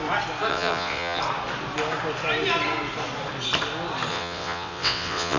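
Table tennis ball clicking off paddles and the table, a series of sharp, irregularly spaced clicks, the sharpest near the end, over the chatter of a busy hall.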